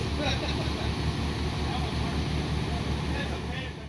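Aerial ladder fire truck's diesel engine running with a fast, even low throb, with voices faint over it.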